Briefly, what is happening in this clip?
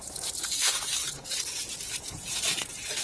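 Soft rustling and crinkling of packaging being handled as a shrink-wrapped bath bomb is taken out of a box of crinkle-paper shred.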